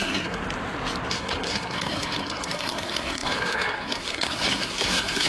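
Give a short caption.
Fishing gear being handled: plastic zipper bags rustling inside a plastic cooler.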